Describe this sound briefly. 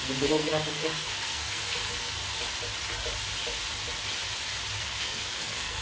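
Chopped pork sizzling steadily in a hot wok as it is stirred and scraped with a wooden spatula, with scattered sharp knocks of the spatula against the pan.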